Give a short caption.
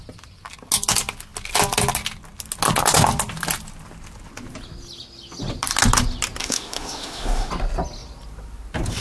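A car tyre crushing things on asphalt: plastic cups of Orbeez water beads crack and crunch in a string of short, sharp bursts.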